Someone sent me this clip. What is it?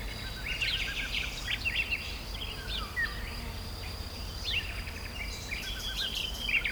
Soundscapes > Nature
AMBPark Park trail spring morning bird dominant FK Local
Recording done on a bench by a walking-running trail.
birds, nature, trail